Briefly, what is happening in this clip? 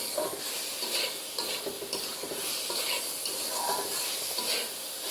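Carrot and cauliflower sizzling in oil in a large metal wok on a gas burner, with a steady hiss.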